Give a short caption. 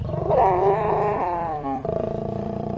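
Lioness snarling and growling during mating. A low rumble comes first.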